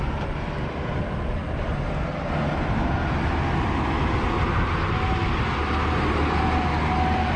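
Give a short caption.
Caterpillar 966F wheel loader's diesel engine running steadily as the loader drives and manoeuvres, with a deep, even engine hum.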